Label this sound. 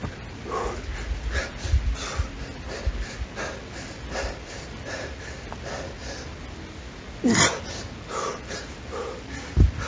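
breathing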